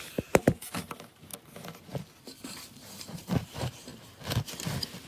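Handling noise: a string of irregular knocks, taps and rustles as the camera and tools are handled against the wooden 2x4, with a sharp pair of knocks about half a second in.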